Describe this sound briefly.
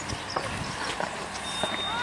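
A young child's high-pitched voice.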